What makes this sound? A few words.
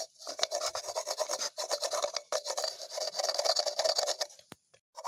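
coconut shell scraping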